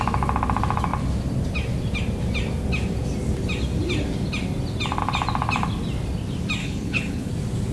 Durante Park, Longboat Key, Florida, USA - Durante Woodpecker
Boat followed by sound of woodpecker in Durante Park.